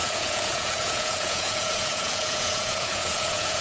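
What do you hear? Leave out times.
Electric wood lathe running steadily with its motor whining, while sandpaper held in a gloved hand hisses against the spinning redwood bowl.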